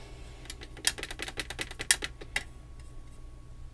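A watercolour brush mixing paint in the plastic mixing tray of a Rosa Gallery paint tin: a quick run of light clicks and taps that stops about two and a half seconds in.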